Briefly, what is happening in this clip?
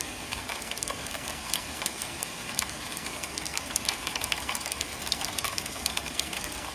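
Steady rain falling: an even hiss dotted with many small, sharp drop ticks.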